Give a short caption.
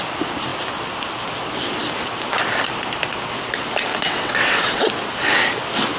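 Harness buckles and nylon webbing straps being handled and pulled snug.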